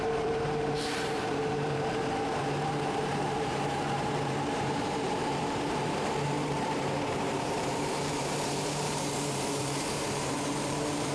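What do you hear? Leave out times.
E4 series Max double-deck Shinkansen train departing: its traction motors whine steadily upward in pitch as it gathers speed, over a steady low hum and rolling noise.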